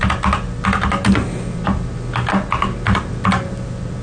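Typing on a computer keyboard: a run of quick, irregular key clicks, then a short pause and two last clicks near the end.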